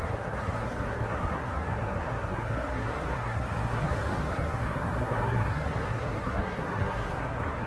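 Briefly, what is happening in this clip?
Steady road noise of a car driving on a highway: tyre rumble and low engine hum.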